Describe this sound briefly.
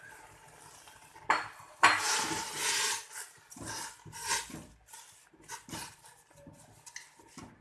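Cassava leaves going into a stainless steel pot of boiling water to be blanched, with irregular knocks and clatter of a bowl and utensil against the pot.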